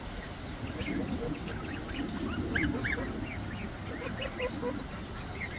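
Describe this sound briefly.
A flock of domestic geese with goslings calling.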